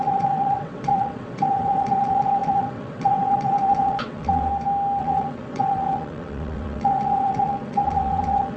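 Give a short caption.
Slow hand-sent Morse code (CW): a steady tone of about 800 Hz keyed on and off in dots and dashes, with faint clicks as the key works.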